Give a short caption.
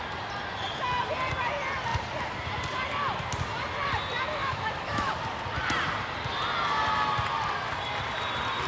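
Indoor volleyball played in a huge, echoing hall with many courts: balls are hit and bounce in sharp, scattered knocks over a steady hubbub of players' and spectators' voices.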